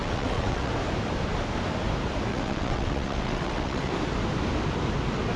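Mountain stream rushing over boulders: a steady, dense hiss of white water that cuts off abruptly near the end.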